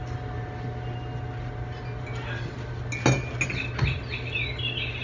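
A quiet room with a steady low hum; a sharp clink comes about three seconds in, then a run of high, twittering chirps.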